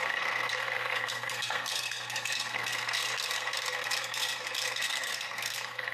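Conveyor-belt marble lift running: marbles clatter and tick continuously against the metal brackets and chutes, over the steady hum of the motor and gearbox that drive the belt.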